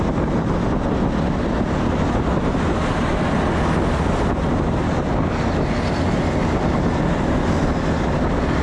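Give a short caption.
Steady noise of riding a motor scooter in traffic: wind rushing over the microphone together with the scooter's engine and road noise, evenly throughout.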